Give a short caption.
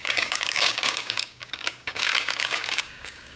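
Mealtime eating sounds: small spoon and bowl clicks and chewing.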